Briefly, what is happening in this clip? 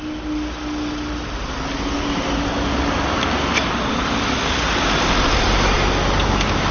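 A vehicle passing close by.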